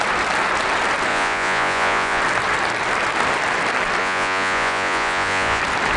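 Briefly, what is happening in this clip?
Audience applauding: dense, even clapping that holds steady throughout.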